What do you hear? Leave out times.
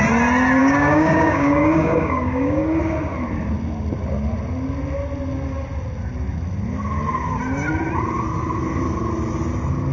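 A drift car's engine revving up and down again and again, with tyre squeal.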